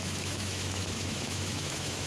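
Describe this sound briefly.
Heavy, steady rain pouring onto a flooded field, with drops striking the umbrella fabric just overhead as a dense scatter of small ticks.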